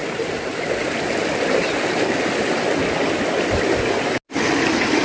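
Shallow mountain stream flowing over rocks, a steady babble of water. It cuts out for an instant about three-quarters of the way through and resumes slightly louder.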